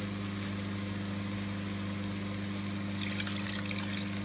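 A steady low hum runs throughout. Starting about three seconds in, water is poured from a bowl into a pan of fried spice paste, giving a soft pouring sound.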